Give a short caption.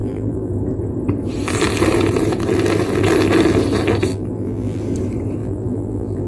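Kitchen background noise: a steady low hum.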